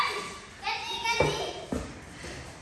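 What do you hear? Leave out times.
Children's high voices calling out in short bursts in a large hall, with a few dull thumps in between.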